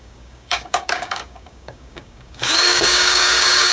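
Cordless drill driver with a screwdriver bit running steadily for about two seconds with a high, even whine, backing out an air filter cover screw. A few light clicks of handling come before it, about a second in.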